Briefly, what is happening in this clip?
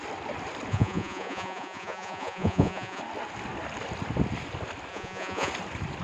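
Many people wading through shallow pond water, a steady wash of splashing and sloshing, with wind buffeting the microphone in a few low thumps.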